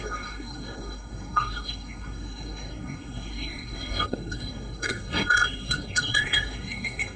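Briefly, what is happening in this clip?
Outdoor farmland ambience with scattered animal calls and short bell-like clinks.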